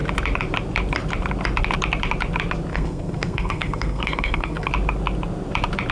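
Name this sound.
mechanical keyboard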